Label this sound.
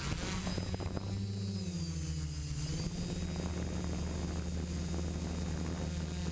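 quadcopter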